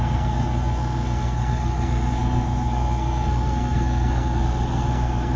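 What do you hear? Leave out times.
Concrete pump truck's diesel engine running steadily, heard from a distance, with a steady whine over the drone.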